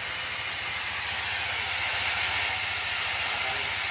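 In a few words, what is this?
electric drill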